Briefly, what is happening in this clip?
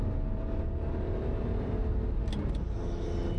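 Ferrari Testarossa's flat-12 engine heard from inside the cabin while driving, over steady road noise.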